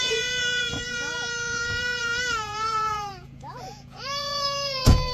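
A young child crying: one long, high-pitched wail held for about four seconds, then a second wail starting about four seconds in. A sharp knock sounds just before the end.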